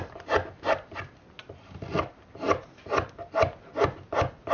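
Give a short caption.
Carving knife shaving raw birch wood in short repeated cutting strokes, each a brief scrape.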